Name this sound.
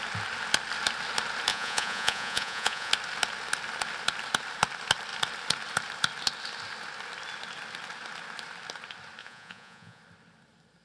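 crowd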